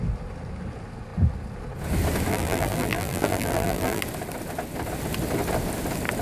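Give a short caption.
Heavy rain pelting a car during a storm, heard from inside.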